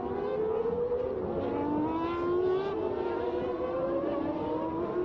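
1994 Formula One cars at full throttle, a Ferrari V12 and a Williams-Renault V10, their engine notes climbing slowly in pitch as they accelerate, one dropping back at a gearshift near the end.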